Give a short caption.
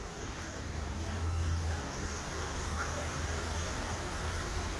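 Harbour ambience.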